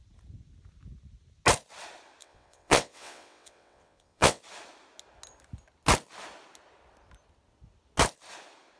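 Glock 29 pistol firing 10mm Auto rounds: five single shots at an uneven pace over about six and a half seconds, each followed by a short fading echo.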